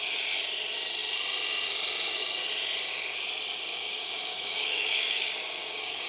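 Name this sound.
disc sander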